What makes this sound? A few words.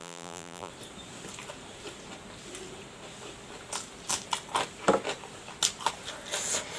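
chewing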